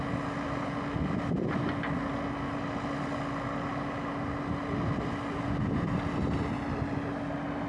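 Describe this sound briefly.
JCB 3DX backhoe loader's diesel engine running steadily with a constant hum, under irregular clunks and thumps from the backhoe arm and bucket as it digs soil and dumps it into a tractor trailer.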